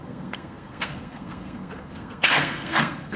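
A stainless steel flue pipe being handled and set onto the pipe section below it: a light knock about half a second in, then a short, loud metal-on-metal rub about two seconds in as it slides into place, followed by two softer knocks.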